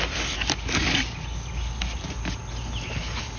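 Cardboard shipping box being handled, with a few faint knocks and a brief rustle about a second in. A steady high thin tone lies behind.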